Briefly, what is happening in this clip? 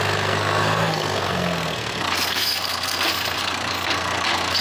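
John Deere 650K crawler dozer's diesel engine running steadily.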